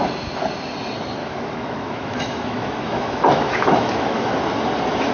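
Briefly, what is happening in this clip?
KiHa 40 diesel railcar rolling in to stop at a platform. Its wheels clack over rail joints in pairs, and the rolling noise grows as it draws alongside. A thin steady wheel squeal comes in the later half as it slows.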